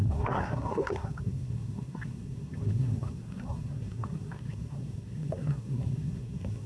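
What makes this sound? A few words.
water splashing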